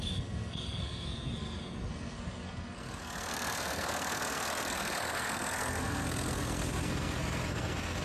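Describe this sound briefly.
Tractor diesel engine working under load, its speed rising and falling.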